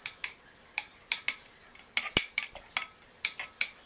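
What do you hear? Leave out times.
A utensil stirring and clinking against a glass measuring cup: irregular sharp taps, a few ringing briefly.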